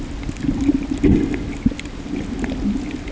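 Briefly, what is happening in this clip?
Muffled underwater sound picked up through a camera's waterproof housing.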